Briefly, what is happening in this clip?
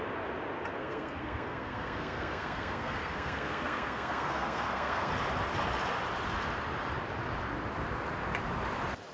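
ANA Boeing 777-300ER's GE90 turbofans passing close by on final approach: a loud jet roar with whining tones that fall in pitch as it goes past, fading slowly as it lands.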